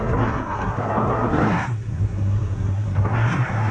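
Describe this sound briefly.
Wind buffeting the microphone of a selfie-stick action camera in paraglider flight.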